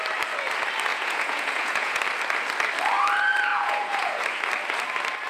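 Audience applauding, with a few long cheering calls over the clapping; the sound cuts off suddenly near the end.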